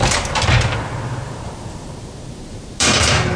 Sound effects > Objects / House appliances
baking-tray-inserting-into-oven
A baking tray sliding onto oven rails. Recorded with Zoom H6 and SGH-6 Shotgun mic capsule.
tray, kitchen, baking, oven